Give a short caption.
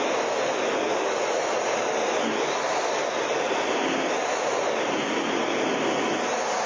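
Steady rushing jet noise inside the cockpit of a Snowbirds CT-114 Tutor in flight, from its J85 turbojet and the airflow over the canopy, with a high whine that wavers up and down.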